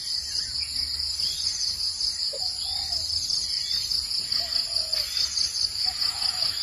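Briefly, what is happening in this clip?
A steady, fast-pulsing high trill from a jungle insect chorus.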